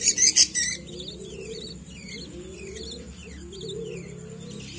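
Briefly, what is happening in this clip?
Aviary birds, budgerigars among them, chirping constantly: a dense stream of short, falling chirps over lower, rhythmic cooing calls.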